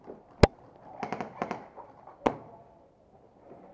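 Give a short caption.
Airsoft guns firing.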